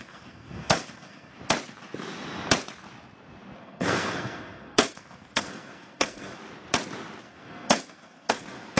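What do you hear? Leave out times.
Gunshots fired one at a time in a steady string.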